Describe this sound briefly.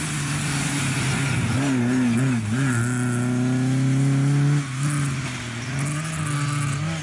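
Lada 2107 rally car's four-cylinder engine revving hard as it passes and accelerates away.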